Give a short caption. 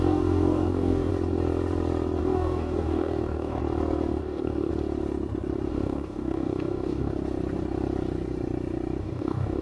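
Dirt bike engine running steadily under way at a fairly even pitch.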